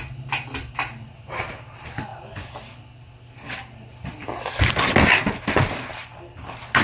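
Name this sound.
clicks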